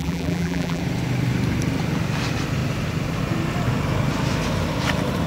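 Steady low hum of a running engine, with a few faint clicks.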